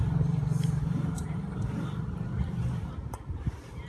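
A motor engine drones steadily and loudly close by, fading after about three seconds, with a few sharp crunchy clicks of fruit being bitten and chewed.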